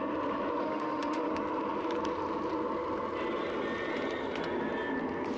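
O-gauge Lionel passenger cars rolling on three-rail track: a steady metallic rumble and hum from the wheels, with scattered sharp clicks at the rail joints. Near the end it changes to a brighter rushing hiss.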